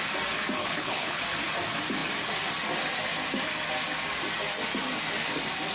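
Oil sizzling steadily under curry-seasoned chicken pieces being turned in a stainless pot, with a few light knocks of the utensil against the pan.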